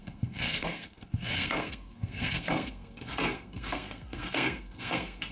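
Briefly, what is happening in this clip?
Chef's knife slicing an onion on a wooden cutting board.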